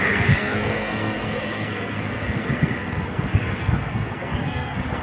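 City street traffic: a vehicle running close by with a steady low hum and rumble.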